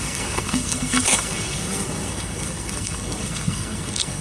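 Outdoor ambience under a steady faint high hiss, with a few short clicks and rustles, the sharpest one just under one and a half seconds in.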